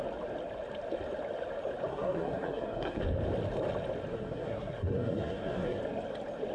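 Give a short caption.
Pool water heard from underwater: a steady muffled rush from swimmers' strokes and kicks passing overhead.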